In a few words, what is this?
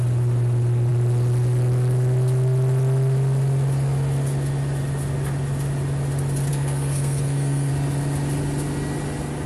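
car engine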